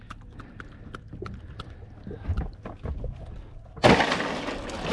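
Light clicks and knocks, then about four seconds in a sudden loud rattling rush: ice clattering in a fish cooler as a caught mangrove snapper is iced down.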